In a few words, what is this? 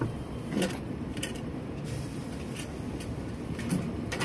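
traffic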